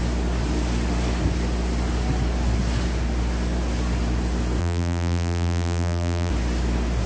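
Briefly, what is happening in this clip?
Steady low mechanical hum from a running machine in the background.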